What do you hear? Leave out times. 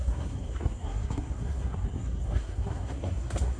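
Footsteps of a person walking along a paved footpath, with irregular sharp clicks, over a steady high-pitched hum.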